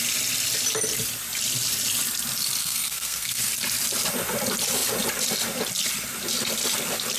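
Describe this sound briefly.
Bathroom tap running steadily into a sink while someone rinses at it.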